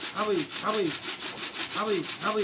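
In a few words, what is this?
pigeon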